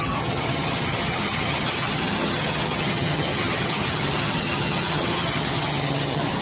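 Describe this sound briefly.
Carpet-cleaning extraction wand drawn across carpet: a steady hiss of vacuum suction and water spray over the machine's low hum.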